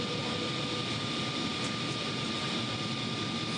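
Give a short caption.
Cabin noise inside a Boeing 777-200 on descent: a constant rush of airflow and jet engine noise with a thin, steady whine.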